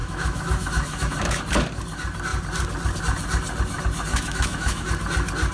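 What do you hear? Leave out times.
A power hammer pounding an iPhone flat.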